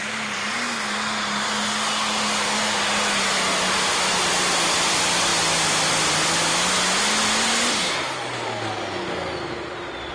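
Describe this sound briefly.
International pro stock pulling tractor's turbocharged diesel engine at full throttle, pulling the sled.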